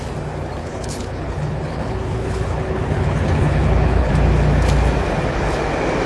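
A train approaching, its low rumble building louder and peaking about four to five seconds in, then holding steady as it draws level.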